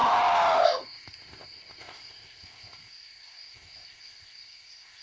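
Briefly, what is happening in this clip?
Night-time ambience of insects chirring steadily in a fast pulse.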